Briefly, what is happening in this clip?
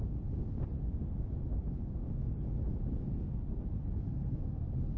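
Steady, loud low rumble of wind buffeting the microphone on a moving velomobile.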